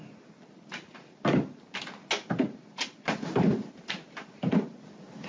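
A door knocking and rattling in its frame, about ten irregular bumps over four seconds.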